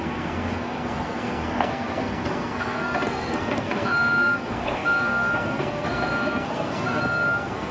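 Construction vehicle's reversing alarm beeping about once a second, starting about three seconds in, over the steady running of heavy road-works machinery engines.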